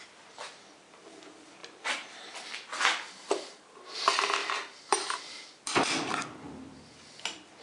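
Irregular clinking, knocking and scraping of hard objects being handled and set down, with the busiest, loudest clatter about halfway through.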